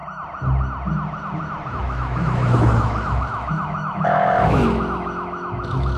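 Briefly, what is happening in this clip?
Police car siren in a fast yelp.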